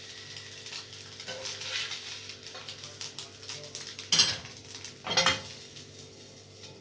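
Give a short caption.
Spatula scraping and tapping on a non-stick frying pan as scrambled eggs are scooped out onto a plate.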